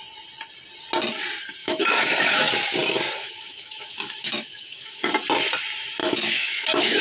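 Perforated steel spoon stirring diced potatoes, peas and carrots frying in masala in an aluminium pressure cooker: repeated scraping strokes with clicks against the pot, about one a second, over sizzling.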